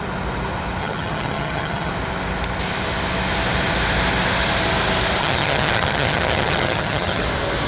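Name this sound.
yard truck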